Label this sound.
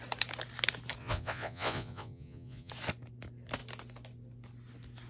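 booster pack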